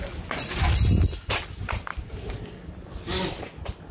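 Scattered footsteps on a paved street, a few irregular steps, with a short low rumble about a second in.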